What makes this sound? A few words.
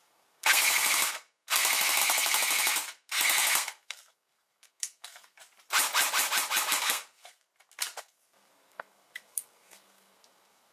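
airsoft gun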